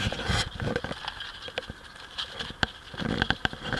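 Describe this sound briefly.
Five-day-old mini pig piglets play-fighting, with repeated high-pitched squeals and short knocks and scuffles of hooves on paving stones.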